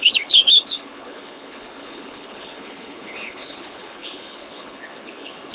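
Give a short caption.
Birds chirping and singing in quick, trilling phrases, with a high, thin buzz like insects, in several bursts separated by short lulls.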